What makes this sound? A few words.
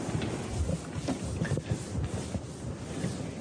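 room noise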